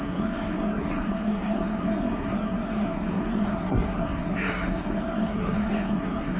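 A steady background hum with a single sharp thump about three and a half seconds in, followed shortly by a brief high falling squeak.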